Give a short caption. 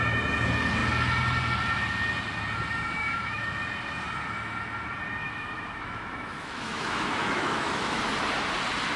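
German two-tone ambulance siren sounding in its repeating high-low pattern as the ambulance drives off.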